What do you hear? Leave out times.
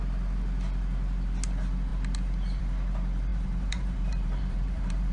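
A steady low machine hum, with a few faint light clicks of small parts and tools being handled.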